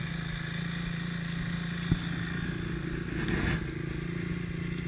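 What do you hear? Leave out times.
Trail dirt bikes' engines: one idling steadily throughout.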